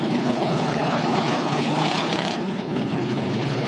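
Off-road race truck engines running hard as the trucks race past, a steady loud drone with a short hiss about two seconds in that cuts off suddenly.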